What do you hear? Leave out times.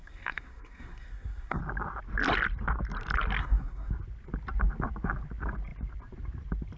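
Water sloshing and bubbling against a scuba diver's camera housing as it goes under the surface, with a steady low rumble and crackling.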